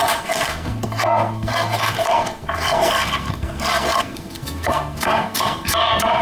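Knife slicing vegetables on a wooden cutting board, mostly carrots being cut into thin julienne strips: a quick, irregular run of strokes on the wood.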